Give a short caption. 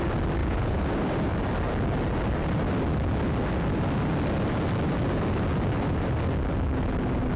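Kawasaki ZX-6R 636 inline-four sport bike engine at highway cruising speed, largely buried under heavy wind rush on the microphone.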